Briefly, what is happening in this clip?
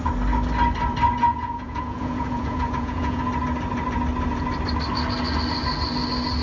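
CNC lathe running at high spindle speed while a threading insert cuts a male thread on a metal shaft.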